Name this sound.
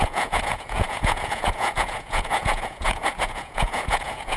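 footsteps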